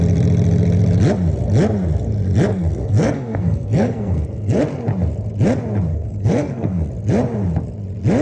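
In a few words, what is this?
car engine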